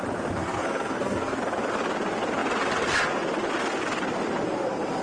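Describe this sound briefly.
Small helicopter running on a ship's helideck: a steady, loud noise of engine and rotor.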